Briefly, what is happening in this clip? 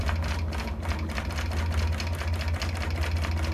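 Gammill long-arm quilting machine stitching steadily as it bastes the quilt top down, a rapid, even needle ticking over a low motor hum.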